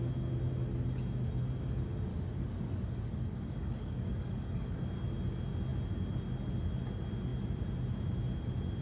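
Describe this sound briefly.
ATR 72-600 turboprop engine heard from inside the cabin, running on the ground after landing: a steady drone with a strong low hum.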